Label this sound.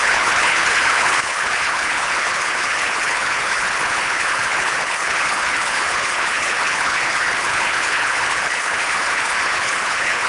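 applause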